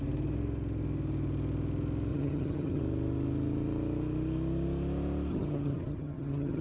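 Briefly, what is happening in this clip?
Ducati Monster 1100 EVO's air-cooled L-twin running through a Termignoni exhaust, holding steady revs for much of the time.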